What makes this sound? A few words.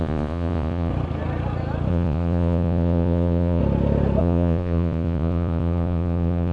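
motorcycle engine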